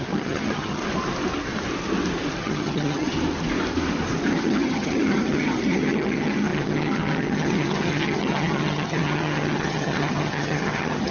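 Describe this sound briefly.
Heavy rain falling steadily.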